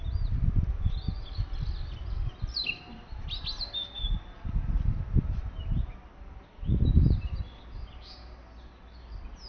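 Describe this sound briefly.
Small birds chirping and twittering in the background, short repeated chirps throughout, over low bumps and rustles of paper and stems being handled on a table.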